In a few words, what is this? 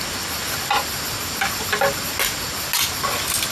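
bamboo sawing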